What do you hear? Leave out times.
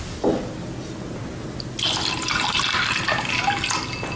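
Liquid poured into a glass bowl in three short goes.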